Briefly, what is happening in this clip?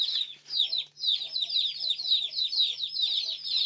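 A brood of Aseel chicks peeping nonstop, many short, high, falling cheeps overlapping one another.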